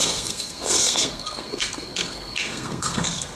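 Close-up eating sounds of a person biting and chewing pork with rice: wet, smacking mouth noises, with several sharp clicks in the second half.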